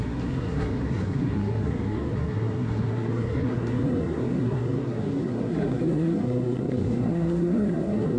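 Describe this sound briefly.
Mercedes-Benz O500U city bus's diesel engine heard from inside the Caio Millenium BRT body, running steadily as the bus travels.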